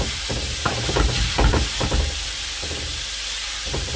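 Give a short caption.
Minced meat and chopped onion sizzling in olive oil in a frying pan, a steady hiss, with irregular knocks and scrapes of a wooden spatula stirring against the pan.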